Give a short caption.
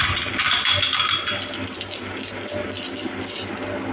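Painted wooden balls clacking against each other and the track as they are set one by one onto a wooden marble-run slope, in short bursts of clicks.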